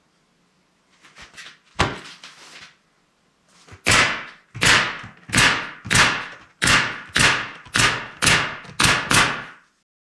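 Pneumatic nail gun driving nails through a pine strip into a particle-board panel: a single shot, then a run of about ten sharp shots in quick succession, roughly one every half second or so.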